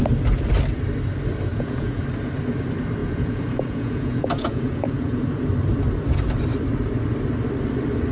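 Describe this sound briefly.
Car engine and tyre noise heard from inside a moving car: a steady low rumble.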